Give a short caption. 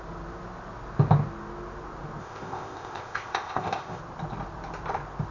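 Scattered clicks and knocks of hard objects being handled and set down on a workbench.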